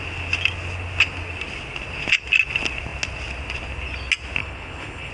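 Sharp metallic clicks and clacks from a climbing stick being handled, its cam cleat, bolts and rope knocking as it is readied to hang on a tree. There are about six clicks, with the loudest pair about two seconds in and another loud click about four seconds in.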